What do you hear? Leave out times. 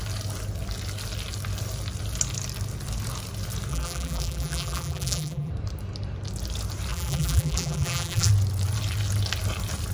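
Kitchen utensils and bowls being handled during home baking.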